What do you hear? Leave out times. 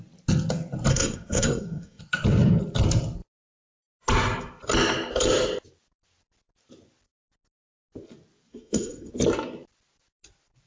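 A metal pick or blade scraping and chipping crusted rust and dirt off a corroded steel pistol frame.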